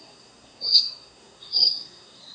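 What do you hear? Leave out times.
Songbirds in a forest.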